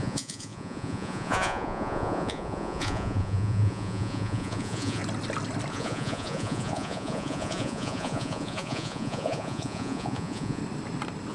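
Water poured from a plastic gallon jug into a stainless steel pot on a small isobutane camp stove, a steady trickle and splash. A few knocks come in the first three seconds, and a low hum swells for a few seconds about three seconds in.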